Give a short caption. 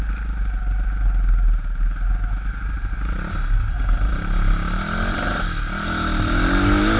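Pit bike's single-cylinder engine running under way, heard from the rider's helmet.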